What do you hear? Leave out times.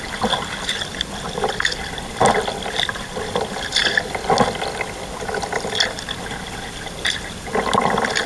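Kayak paddling on calm water: the paddle blades dip in stroke after stroke, with water dripping and trickling off them between strokes.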